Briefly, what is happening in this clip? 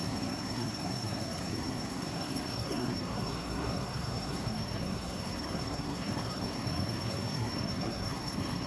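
CNC vertical turret lathe turning a large forged ring: the table spinning, the insert cutting and coolant spraying over the work in a steady mechanical wash.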